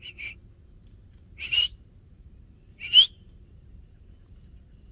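Short high whistles: two quick chirps, then two upward-sliding whistles a second and a half apart, the last one the loudest.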